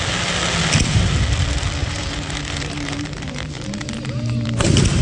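Fireworks going off: a sharp bang about a second in, then a stretch of fine crackling from the falling effects, and a loud double bang near the end.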